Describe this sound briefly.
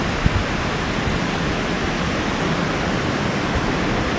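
Steady rushing of river water churning over rapids, with wind buffeting the microphone.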